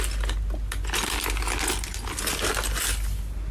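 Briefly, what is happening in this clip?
A clear plastic bag of small toy building-block pieces crinkling as it is handled.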